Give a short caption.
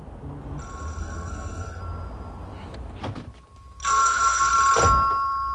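Telephone ringing.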